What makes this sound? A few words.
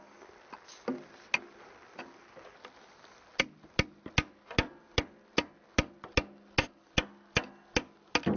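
hammer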